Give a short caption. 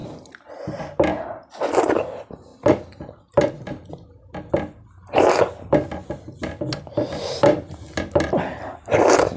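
A person eating khichuri with her fingers: wet chewing and mouth smacking in irregular short bursts.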